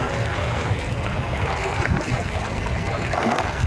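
Lake water lapping at a rocky shore, with a hooked fish splashing at the surface near the line.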